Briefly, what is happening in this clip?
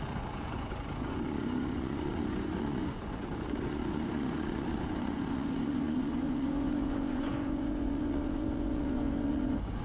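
Enduro motorcycle engine under way, its pitch rising and falling as the throttle is opened and closed.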